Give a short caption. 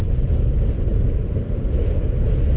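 A car driving.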